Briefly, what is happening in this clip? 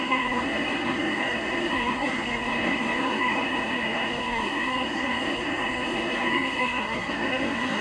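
Electric motor and gears of a radio-controlled car whining steadily at an even pitch as it drives.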